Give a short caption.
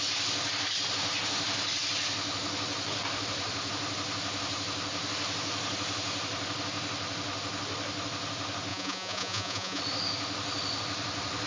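Compressed air hissing from a coiled air-hose nozzle in long blasts.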